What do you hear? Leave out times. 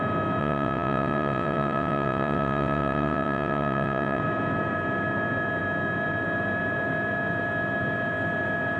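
Cabin noise of an Aérospatiale AS350B Squirrel helicopter in flight: a steady whine of several high tones from its Turbomeca Arriel turboshaft and drive, over an even rushing noise.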